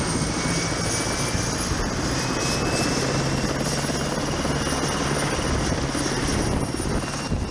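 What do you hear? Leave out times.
PZL W-3A Sokol helicopter's twin turboshaft engines and main rotor running on the ground.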